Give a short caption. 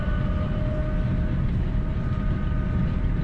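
ABe 4/12 'Saphir' electric railcar running along the track.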